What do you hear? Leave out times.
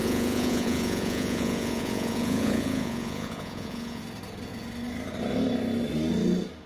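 Kawasaki KX100 two-stroke single-cylinder dirt bike engine running and revving, its pitch rising and falling, as the freshly assembled bike rides off.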